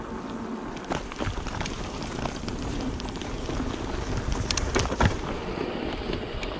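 Mountain bike riding over a dirt trail: tyre rolling noise with scattered clicks and knocks as the bike rattles over the ground, and wind on the microphone.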